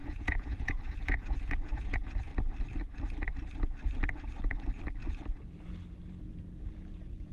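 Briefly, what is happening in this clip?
Water lapping and slapping against the hull of a drifting Yamaha WaveRunner FXHO jet ski, with wind buffeting the microphone.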